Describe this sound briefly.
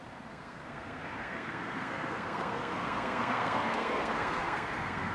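A passing motor vehicle.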